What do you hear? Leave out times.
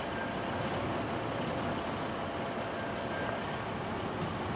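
Double-stack intermodal freight train cars rolling steadily past a grade crossing: a continuous rumble and clatter of steel wheels on rail at an even level.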